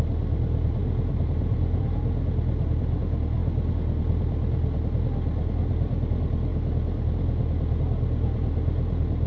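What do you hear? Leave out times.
Motorcycle engine idling steadily, a low even running note with no revving.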